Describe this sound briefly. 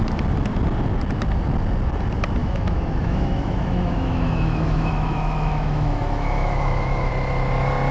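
Kawasaki Z400's 399 cc parallel-twin engine running through its stock muffler while riding. Its note rises and falls several times as the throttle is worked, with steady wind rumble on the microphone.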